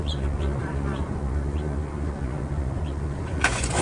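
Outdoor background of a steady low rumble of distant traffic, with a few faint high chirps. Near the end comes a short burst of rustling and clatter as someone gets up from the table.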